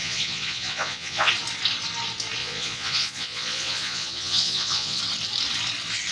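Potato wedges frying in mustard oil in a kadhai, a steady sizzle, with a couple of brief clicks about a second in.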